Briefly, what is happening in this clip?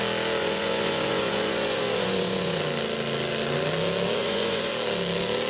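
Modified garden tractor engine running hard while pulling a weight-transfer sled.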